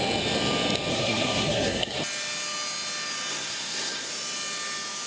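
Router spindle of a Homag BAZ 32/50K CNC machining centre cutting a wood panel: a loud, dense cutting noise. About two seconds in it drops suddenly to a quieter, steady machine hum with faint steady tones.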